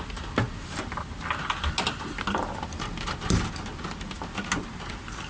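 Irregular light clicks and taps inside a car's cabin, about ten in all, with one sharper knock about three and a half seconds in.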